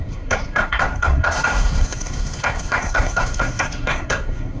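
Sharp metallic taps and knocks on a small steel box being tack welded, coming in two quick runs of several strikes each, with a short hiss of welding between them.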